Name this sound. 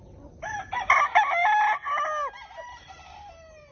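rooster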